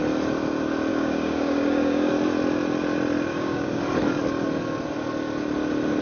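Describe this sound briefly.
Yamaha TW200's single-cylinder four-stroke engine riding along a dirt track.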